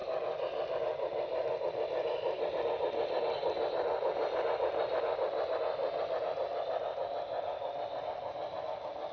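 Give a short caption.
Model steam locomotive, Santa Fe 3755, and its freight cars running along the layout's track.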